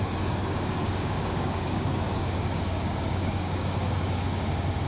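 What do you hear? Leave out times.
Harjeet self-propelled combine harvester running steadily as it moves into standing wheat, engine and threshing works going together.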